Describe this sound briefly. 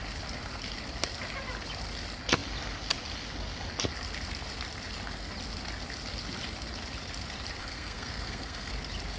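Steady faint rush of water in an outdoor dolphin pool.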